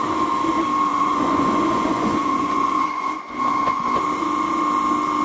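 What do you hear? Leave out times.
Mini-lathe running on new spindle bearings while a carbide insert takes a cut along a cold rolled steel bar.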